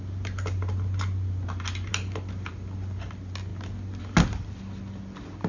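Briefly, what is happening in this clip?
Small irregular clicks and ticks of a screwdriver turning tiny screws into a laptop's metal screen bracket and hinge.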